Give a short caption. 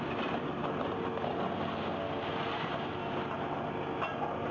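Hydraulic excavator's diesel engine running at a steady pitch under load, with a few sharp cracks and clinks as the jaws of an MCP fixed pulveriser crush reinforced concrete.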